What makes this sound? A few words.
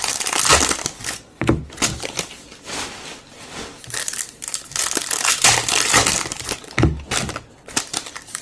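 card pack wrapper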